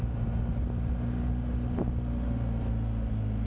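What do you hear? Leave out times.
Motorcycle engine running steadily at cruising speed, heard from on the bike with wind rushing past.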